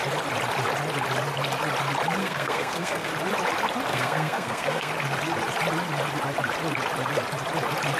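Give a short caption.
Steady sound of a running stream, an even rush of water dotted with fine small splashes, the masking track of a subliminal audio. A faint wavering low hum lies beneath it.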